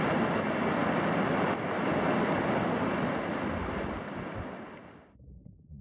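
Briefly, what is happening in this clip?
Whitewater rapids rushing loudly and steadily.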